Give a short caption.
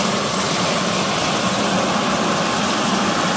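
Water spraying steadily from a garden hose.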